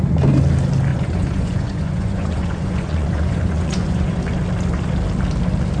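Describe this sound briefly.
Pork menudo sauce simmering in a stainless steel wok, a bubbling hiss over a steady low hum.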